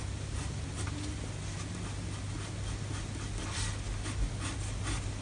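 Pencil scratching on paper in short, quick strokes, shading a drawing. The strokes grow more frequent in the second half, over a low steady hum.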